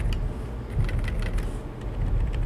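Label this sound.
mechanical keyboard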